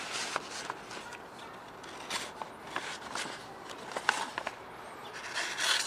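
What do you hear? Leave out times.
A steel pocketknife blade drawn through a sheet of paper in a series of irregular strokes.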